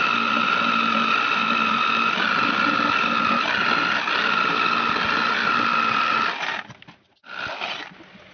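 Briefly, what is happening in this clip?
Electric jigsaw cutting through a wooden board: a steady high motor whine over the rasp of the reciprocating blade.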